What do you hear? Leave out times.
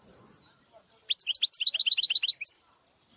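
A caged songbird singing in separate phrases: quick high chirps.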